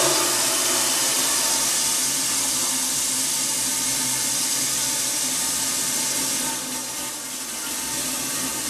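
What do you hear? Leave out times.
Stainless steel toilet flushing with a lot of water.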